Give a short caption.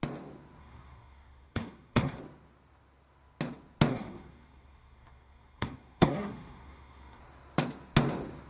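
A hammer striking a center punch to drive ground-off rivets through a school bus's sheet-metal body panel.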